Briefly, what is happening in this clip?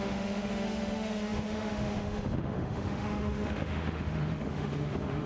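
Quadcopter drone's electric motors and propellers buzzing steadily, heard from its on-board camera, with several pitches that drift up and down together as it manoeuvres. Wind rushes over the microphone underneath.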